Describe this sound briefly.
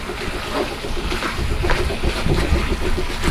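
Pork adobo frying in a pan as its sauce cooks down.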